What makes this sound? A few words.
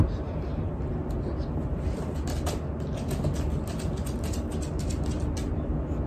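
clicks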